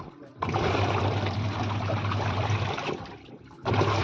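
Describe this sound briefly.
Pulsator washing machine running a wash: water churning and sloshing in the tub over a steady motor hum.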